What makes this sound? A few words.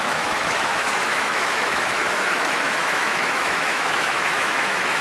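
applause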